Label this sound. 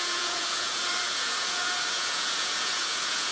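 router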